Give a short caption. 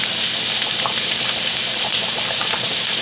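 Meat sauce of ground beef, onions, mushrooms and tomato pasta sauce sizzling steadily in a frying pan, with a few light clicks as a spatula stirs it.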